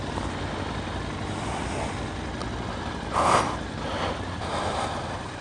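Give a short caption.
Motorcycle engines idling and running at low speed, a steady low engine sound.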